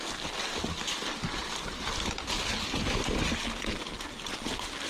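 Scattered clicks and knocks of a mountain bike going over a rocky trail, with a heavier clatter about three seconds in.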